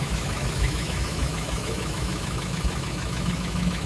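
Car engine idling, a steady low hum.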